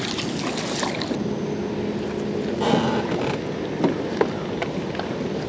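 River water and wind around a small boat, with a magnet-fishing rope being hauled in and coiled by gloved hands, giving a few faint knocks.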